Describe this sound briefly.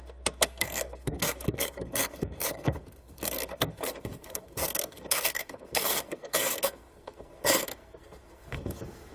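Hand ratchet with a 10 mm socket clicking in irregular quick runs as it loosens a factory ground bolt from the car body.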